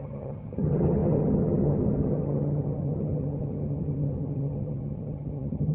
R. Alabastro, Aclimação, São Paulo - Thunder and rain in Sao Paulo
Thunder and rain in Sao Paulo.
Recorded from the window of the flat, close to Parque Aclimaçao.